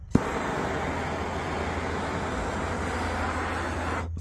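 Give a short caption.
Handheld gas torch burning with a steady hissing rush as it chars the wood of a carved pumpkin.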